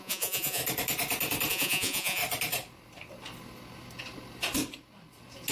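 Wood chisel cutting into a door edge: a fast, even run of short scraping strokes that stops about halfway, one sharp knock, then the fast strokes start again near the end.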